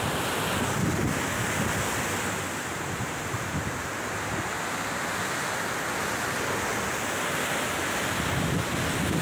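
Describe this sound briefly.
Rough sea surf breaking and rushing over rocks at the foot of a cliff, a steady loud wash.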